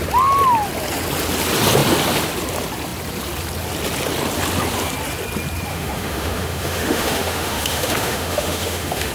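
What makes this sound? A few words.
waves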